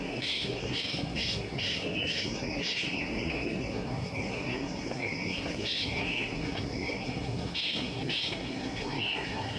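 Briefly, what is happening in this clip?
Long-tailed shrike calling with short, sharp notes in irregular bursts of a few at a time, over a faint steady insect hum.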